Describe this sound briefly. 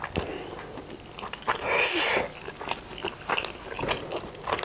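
Close-miked chewing of a mouthful of chicken keema noodles and momo: wet smacks, crunches and clicks of the mouth at an uneven pace, with a few louder bursts.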